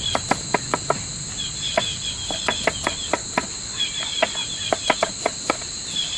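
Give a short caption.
Kitchen knife chopping vegetables on a wooden butcher-block counter: sharp taps in quick runs, with pauses between. A steady high insect drone runs underneath.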